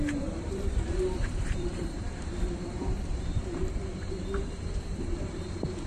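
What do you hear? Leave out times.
Night insects trilling steadily at a high pitch.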